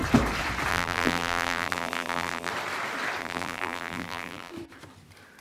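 Audience applauding, the clapping fading away over about five seconds.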